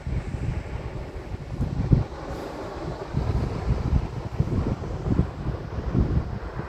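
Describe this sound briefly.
Wind buffeting the microphone: an uneven low rumble that surges and eases in gusts.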